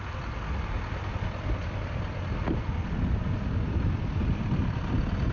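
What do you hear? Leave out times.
Chevrolet Silverado 3500HD's 6.6 L Duramax turbodiesel V8 idling steadily.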